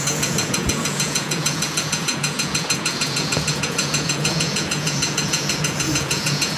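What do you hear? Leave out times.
Rapid, even clicking rattle over a low steady hum.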